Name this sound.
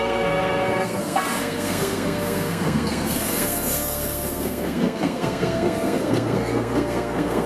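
train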